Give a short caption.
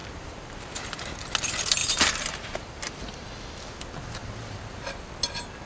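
Water poured into a container.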